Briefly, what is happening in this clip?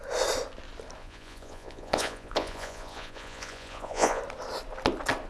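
Close-miked eating: a person chewing beef oxtail meat and rice eaten by hand.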